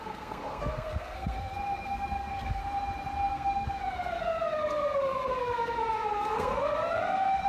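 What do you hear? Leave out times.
Japanese fire engine siren wailing in slow cycles.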